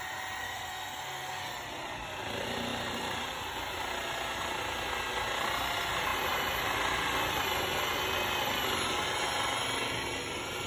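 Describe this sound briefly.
Power drill running steadily as it drives a worm-gear hand winch, reeling in rope to haul a loaded cart up a slope.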